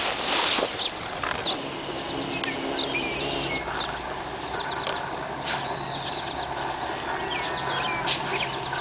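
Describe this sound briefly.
Birds chirping over a soft rustle of leafy plants as a red heeler puppy noses through them, with a faint steady low hum underneath.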